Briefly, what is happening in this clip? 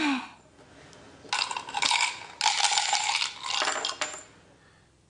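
Coins cast from a tortoise shell for divination: they land on a cloth-covered table with a clink and ringing.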